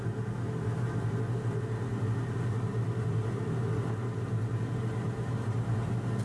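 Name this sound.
exhaust fan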